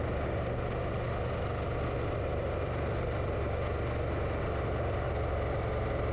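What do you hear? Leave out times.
Harley-Davidson Pan America's V-twin engine running steadily at an even pitch, loud and close to the microphone.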